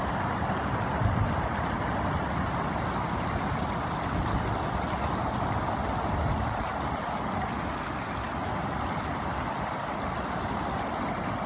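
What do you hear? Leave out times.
Steady rushing of flowing river water, with a low rumble underneath and a few brief bumps.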